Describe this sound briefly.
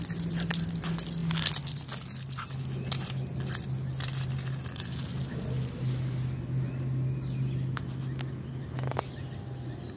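Metal leash clip and harness hardware jingling and clinking in many quick, irregular clicks as a Shiba Inu tugs, shakes and drags its leash over asphalt.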